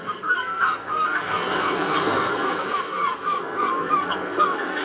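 A flock of birds calling, many short calls overlapping several times a second over a steady background noise.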